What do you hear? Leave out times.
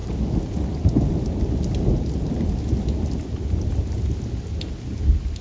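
Rain falling with rolling thunder: a continuous low rumble that swells a few times, over a faint patter of drops.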